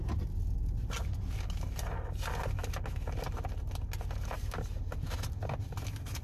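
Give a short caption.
Low car engine and road rumble heard from inside the cabin as the car rolls slowly and stops.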